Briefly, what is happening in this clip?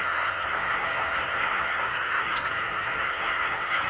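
Train of freight wagons rolling past on the rails: a steady rushing noise without distinct wheel clacks.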